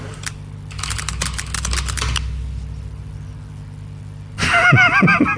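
A quick run of computer keyboard or mouse clicks for about a second and a half. Near the end a louder wavering, pitched call starts, its pitch swooping down several times.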